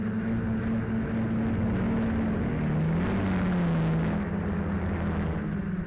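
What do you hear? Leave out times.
Multirotor drone's electric motors and propellers buzzing, heard close up from the onboard camera, the pitch wavering up and down as the throttle changes.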